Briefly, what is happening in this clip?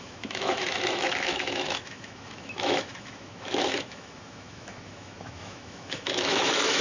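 N gauge model locomotive running on its track hauling two coaches, its small motor and wheels making a fast rattling buzz that comes and goes in fits and starts on track that has not been cleaned.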